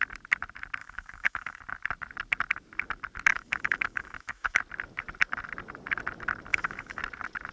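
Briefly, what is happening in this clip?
Mountain bike clattering down a rough dirt forest trail: a fast, dense rattle of clicks from the chain and frame over tyre rumble on the dirt.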